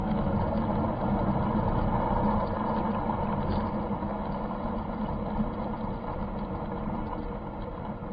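Harley-Davidson motorcycles running steadily at cruising speed, the engine's low drone mixed with wind and road noise from riding along.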